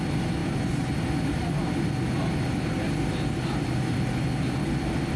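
Steady cabin noise inside a Boeing 787-10 on the ground before takeoff: a low, even rumble from the engines and air-conditioning with a faint steady whine above it.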